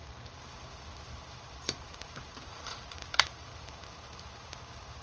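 A few sharp, small clicks and taps from plastic makeup containers being handled, the loudest about three seconds in, over a faint steady low hum.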